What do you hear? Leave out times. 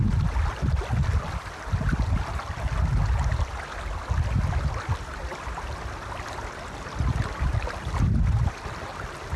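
Shallow river running over stones, a steady rushing hiss, with gusts of wind buffeting the microphone in low rumbles that come and go.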